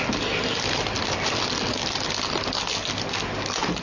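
Clear plastic bag crinkling as hands unwrap a USB cable from it: a dense, irregular run of small crackles.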